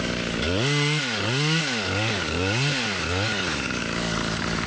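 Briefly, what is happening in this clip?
Two-stroke chainsaw making the felling back cut in a white pine trunk, its engine speed rising and falling as it works through the wood.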